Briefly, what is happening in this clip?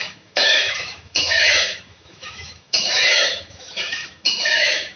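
Metal spatula scraping round a black kadai, stirring sliced onions frying in oil.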